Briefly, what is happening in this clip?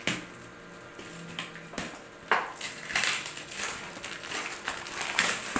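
Packing tape being ripped and peeled off a cardboard box, with the cardboard crackling and rustling as the taped flaps are pulled open.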